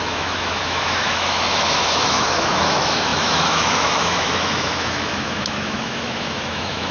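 Steady rushing outdoor background noise with a low hum under it, swelling over the first few seconds and easing off again, and one sharp click about two-thirds of the way through.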